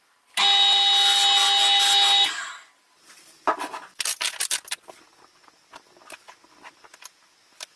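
A wood lathe spinning a wooden disc while a turning tool cuts it: a steady whine over scraping noise, lasting about two seconds before it stops. Then come a cluster of sharp wooden knocks and clicks, followed by fainter scattered clicks, as the turned disc and short bamboo tubes are handled on a wooden tabletop.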